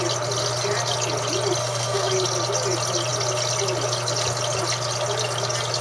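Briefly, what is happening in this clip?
Aquarium air pump and filter running: a steady low hum under continuous trickling and bubbling water.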